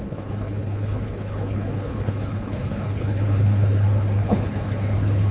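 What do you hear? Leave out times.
BR Class 25 diesel locomotive's Sulzer six-cylinder engine running with a steady low hum as it draws slowly along the platform, getting louder as it comes closer.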